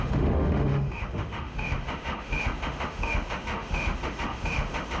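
Hyundai H100's 4D56 diesel engine cranking on the starter motor with its fuel line removed, so it turns over without firing. The cranking goes in an even pulsing rhythm, with a short chirp about every three-quarters of a second. This is a relative compression test, and the engine is turning over evenly with no cylinder short of compression.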